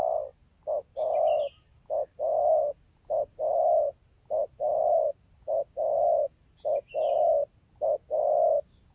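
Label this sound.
dove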